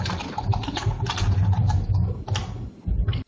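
Typing on a computer keyboard: irregular, fairly faint key clicks.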